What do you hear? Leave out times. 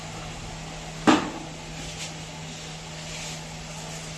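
Samsung 8 kg top-load washing machine running its wash cycle: a steady motor hum as the load churns.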